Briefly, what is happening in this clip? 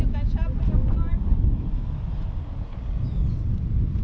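Wind buffeting the microphone outdoors, a heavy, uneven low rumble, with indistinct voices in the background.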